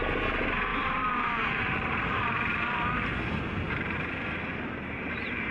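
Royal penguin colony: thousands of birds calling at once in a dense, unbroken chorus of overlapping cries, somewhat louder in the first half.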